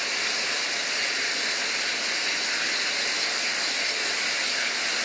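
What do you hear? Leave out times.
LNER A4 Pacific No. 4464 'Bittern' giving off a loud, steady hiss of escaping steam as it approaches slowly.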